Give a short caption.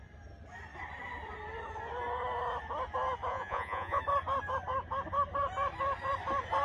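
Gamefowl roosters crowing over and over from several birds, with clucking in between and calls overlapping.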